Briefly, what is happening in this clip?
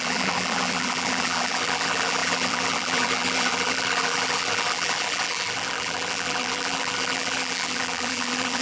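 Countertop electric blender running steadily, puréeing a watery seasoning of onion, herbs and lemon juice, with a steady motor hum.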